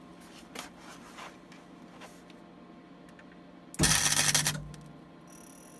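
Gasless (flux-core) MIG welder striking a single tack weld on a steel floor patch: a crackling arc burst just under a second long, about four seconds in. A few faint clicks come before it.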